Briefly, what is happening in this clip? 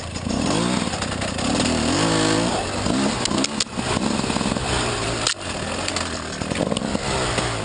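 Gas Gas dirt bike engine revving up and falling back again and again as it is ridden along a rough trail, with clatter from the bike.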